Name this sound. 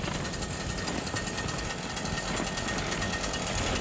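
motor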